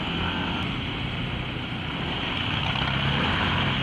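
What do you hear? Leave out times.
Yamaha NMAX scooter's single-cylinder engine running on the move in traffic.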